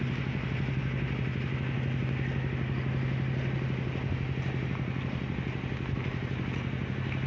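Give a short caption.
Motorcycle engine running steadily with rushing road and wind noise, growing gradually quieter.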